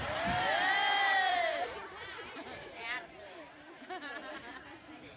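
Audience laughing and calling out together, loud for about two seconds, then settling into scattered chatter and laughter that fades away.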